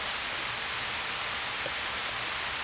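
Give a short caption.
Steady, even hiss of light rain falling on grass and leaves.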